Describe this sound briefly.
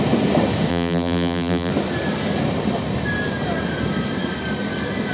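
An Indian Railways WAP-4 electric locomotive and its express coaches run through a station without stopping. A steady low locomotive hum and wheel rumble build up as the train draws near.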